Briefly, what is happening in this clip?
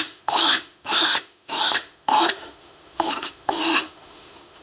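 A thin wooden strip being shaped by hand with a file or abrasive block.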